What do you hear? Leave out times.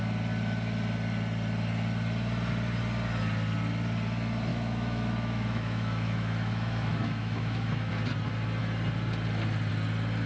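Kubota BX23S compact tractor's three-cylinder diesel engine running steadily while its front loader pushes dirt back into a trench.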